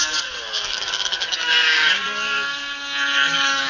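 600-class racing snowmobiles with two-stroke engines running at high revs as they pass on the ice oval; one sled's pitch drops in the first half second as it goes by, then a high, steady engine note from the pack holds.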